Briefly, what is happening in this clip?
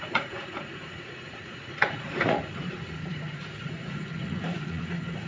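Scattered knocks and clinks of kitchen pots, lids and plates being handled, over a steady background hiss.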